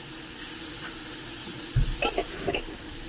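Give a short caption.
Food sizzling in a frying pan, with a few sharp knocks and clatters of a utensil against the pan.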